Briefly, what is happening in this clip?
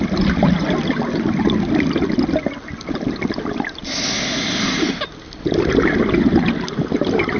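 Scuba diver breathing through a regulator underwater. Each breath starts with a short hiss as the diver inhales.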